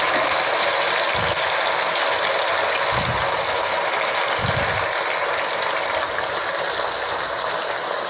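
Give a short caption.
Steady sizzling from a steel pot of chopped tomatoes cooking in hot oil on the stove, slowly fading.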